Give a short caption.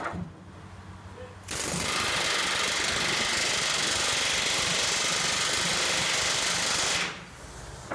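Pneumatic riveting hammer closing a red-hot rivet in a narrowboat's metal hull plating, hot riveting.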